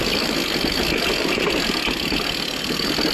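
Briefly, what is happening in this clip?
Mountain bike riding fast down a dirt singletrack: a steady rumble of tyres on the trail, with frequent short knocks and rattles as the bike goes over rough ground.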